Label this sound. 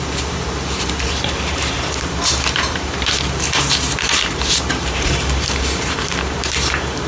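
paper pages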